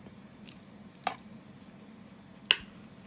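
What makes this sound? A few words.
utensil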